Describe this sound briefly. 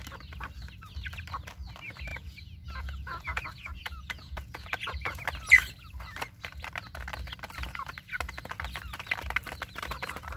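Young chickens clucking softly while they peck grain from a metal basin, their beaks tapping in quick irregular ticks.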